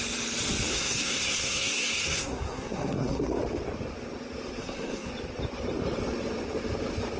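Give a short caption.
Sydney Trains Tangara electric train standing at the platform.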